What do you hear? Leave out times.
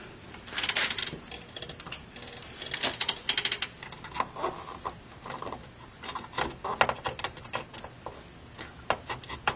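Plastic clicks and rattles of DDR4 memory modules being handled and pushed into a motherboard's DIMM slots, with the slots' latches clicking.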